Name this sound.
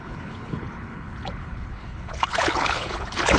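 water splash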